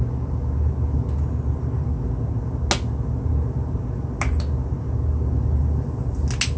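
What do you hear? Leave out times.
Sharp plastic clicks from small acrylic paint bottles being handled.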